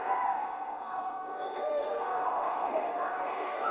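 A basketball bouncing on a gym floor during a game, with indistinct shouting voices of players and spectators echoing in the hall.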